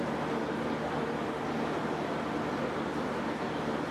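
JR Kyushu KiHa 66/67 diesel railcar idling at a standstill, its diesel engine giving a steady, even drone.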